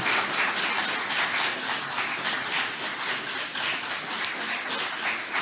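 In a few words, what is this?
applause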